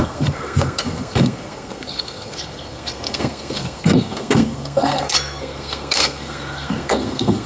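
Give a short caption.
Scattered knocks and clicks of hand work on a timber wall frame, a few of them sharp and loud.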